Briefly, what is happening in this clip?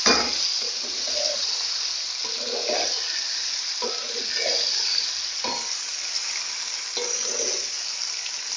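Raw chicken pieces sizzling in hot oil with fried onions and spices in a metal cooking pot, stirred with a wooden spoon that knocks and scrapes against the pot now and then.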